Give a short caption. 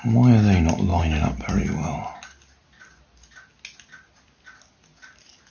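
Small scattered clicks and crackles of 3D-printed plastic gears and wheels being turned and pushed together by hand.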